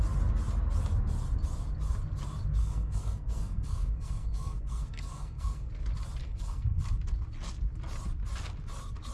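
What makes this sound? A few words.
clicking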